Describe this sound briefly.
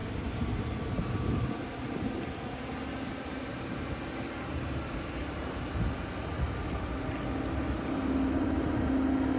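A motor cruiser's engine drones steadily as the boat speeds along the river.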